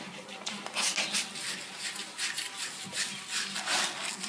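Soft, repeated swishing of hands scrubbing a small dog's wet coat in a stainless steel sink, with a sharp click about a second in.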